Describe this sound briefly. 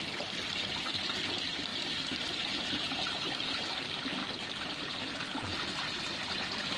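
Water pouring and splashing steadily from a small garden water feature, a spout running out of a clay pot.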